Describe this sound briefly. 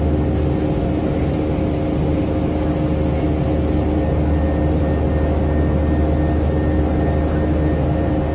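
Airliner cabin noise in the climb after takeoff: a steady, loud rumble of engines and rushing air, with several steady humming tones running through it.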